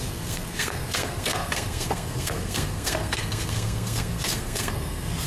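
A tarot deck being shuffled by hand: a quiet run of irregular card flicks and snaps.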